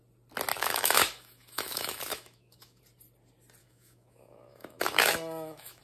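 A tarot deck being shuffled by hand: three short bursts of cards rustling and slapping together, about half a second, two seconds and five seconds in, the first the loudest. A brief voiced sound follows the last shuffle near the end.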